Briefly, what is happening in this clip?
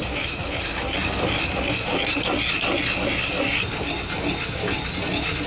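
Brush working glaze onto a raku tea bowl: a continuous scratchy rustle of many small rubbing strokes.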